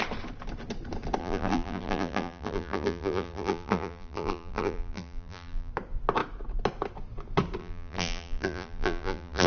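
Irregular rapid clicks and taps of a screwdriver and hands working on a plastic car door panel, screws being driven plastic into plastic.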